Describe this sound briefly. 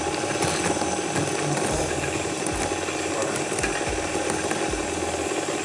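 Electric stand mixer running steadily, its beater churning butter with granulated sugar, which makes it rattle and grind.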